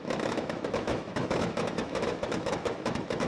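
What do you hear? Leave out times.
Barrage of Ligurian mortaletti, ground-fired firecracker charges, going off in rapid succession.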